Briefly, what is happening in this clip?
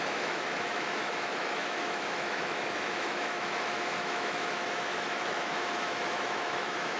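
Engine of a tree service's crane truck running steadily: a constant loud mechanical noise with a steady whine through it.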